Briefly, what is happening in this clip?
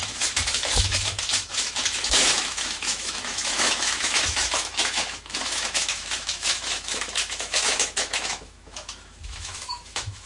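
Plastic packet of light brown soft sugar being handled and torn open, a dense, irregular crinkling and crackling.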